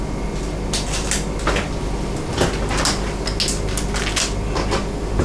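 A run of short, scratchy rustles, about a dozen of them between a half and four and a half seconds in, over a low steady room hum.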